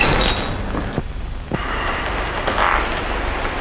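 Tail of a glass crash: a thrown ornament shattering, with shards ringing and tinkling as they die away in the first second, then a faint knock in the quiet that follows.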